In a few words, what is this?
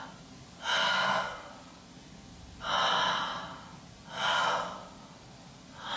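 human breathing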